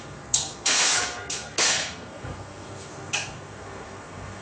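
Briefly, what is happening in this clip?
Metal doors of a wood-fired oven being swung shut and latched: an irregular run of about a dozen sharp metallic clanks and knocks.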